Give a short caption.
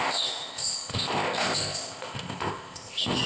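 Squash rally: the ball hit back and forth by rackets and off the court walls, with sneakers squeaking on the wooden floor, echoing in the enclosed court.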